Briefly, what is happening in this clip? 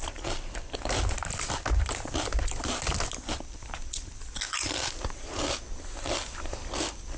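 Crunching and chewing of crisp chips, one mouthful after another.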